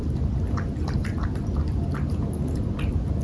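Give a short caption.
Two Norwegian Forest Cats eating from raised ceramic bowls: irregular chewing with many small sharp mouth clicks, scattered throughout, over a low steady hum.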